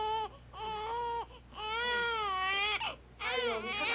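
An infant crying: four long, high wails in a row, each with a short catch of breath between.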